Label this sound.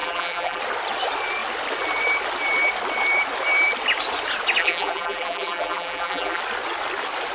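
bird song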